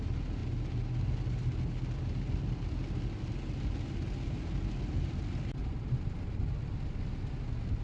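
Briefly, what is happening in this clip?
Inside a car driving through a heavy rainstorm: steady engine and road rumble under a hiss of rain and wet tyres.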